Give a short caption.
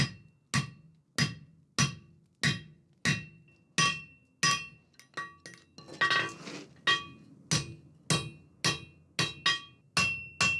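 A hand hammer strikes a red-hot 20 mm round steel bar on an anvil, and each blow rings out metallically.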